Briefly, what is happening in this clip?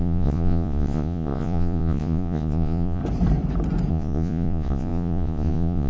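Steady low rumble of wind on the microphone and tyre noise from a bicycle riding along a road, picked up by an action camera mounted on the bike.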